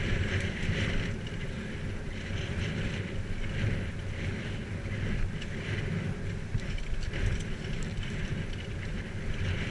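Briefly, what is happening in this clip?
Bicycle riding over a muddy dirt path: a steady low rumble of tyres on the ground, with wind buffeting the microphone.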